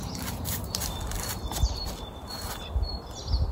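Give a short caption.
Wild songbirds chirping faintly in short scattered notes, with low thumps and a low outdoor rumble underneath.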